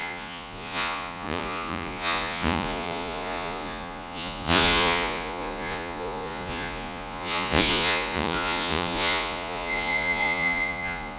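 Punches landing on a hanging heavy punching bag: irregular thuds a second or more apart, the hardest about four and a half and seven and a half seconds in. A brief high squeak near the end.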